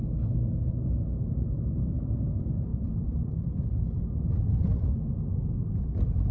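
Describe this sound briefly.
A car driving on the road: steady low engine and road rumble, with a few short, sharper noises across it.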